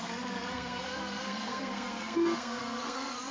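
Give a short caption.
Several radio-controlled racing boats' small engines buzzing over the water, their pitch wavering as they circle during the milling period before a race start.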